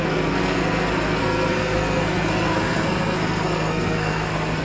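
Diesel engine of a JCB Hydradig wheeled excavator running steadily at idle, a constant low hum with no change in speed.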